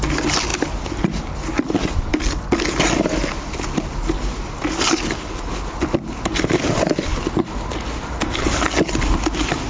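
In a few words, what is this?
trowel scraping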